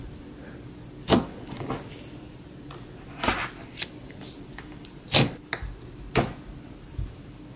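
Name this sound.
slime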